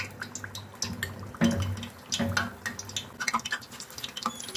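Pakora batter dropped by the spoonful into hot oil in a steel pan, crackling and sizzling in many small pops, with a couple of louder knocks near the middle.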